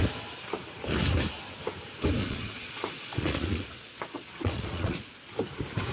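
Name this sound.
water on coals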